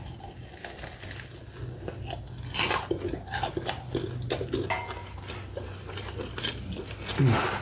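Close-up crunching and chewing of a crispy deep-fried egg roll wrapper, with a run of crisp crackles about two and a half to four and a half seconds in. A brief voiced sound, falling in pitch, comes near the end.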